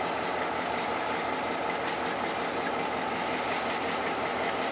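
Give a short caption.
Mohawk, Adirondack & Northern diesel locomotive working with a train of tank cars, its engine a loud, steady drone.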